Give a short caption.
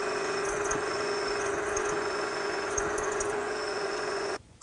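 Milling machine spindle running with a steady whine while a drill bit cuts through the hub of a cast aluminium flywheel.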